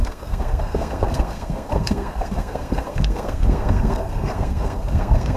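Footsteps on a gritty brick floor in a brick-vaulted tunnel, an uneven run of scuffs and knocks, with one sharp click about two seconds in.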